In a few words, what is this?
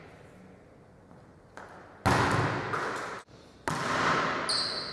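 volleyball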